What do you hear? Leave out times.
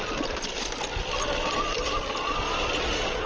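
Arctic Leopard electric trials motorcycle climbing a rocky trail: the electric motor whines, its pitch rising and falling with the throttle, over frequent knocks and rattles from the bike working over rough ground.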